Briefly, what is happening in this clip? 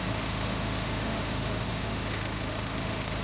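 Van-mounted drain jetter's engine and high-pressure pump running steadily at a constant speed.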